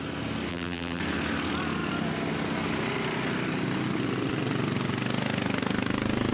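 Small motorcycle and scooter engines running steadily, growing gradually louder.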